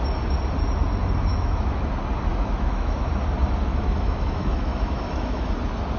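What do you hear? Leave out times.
Double-decker tram running on its rails, heard from inside the upper deck: a steady low rumble with a faint high whine that comes and goes.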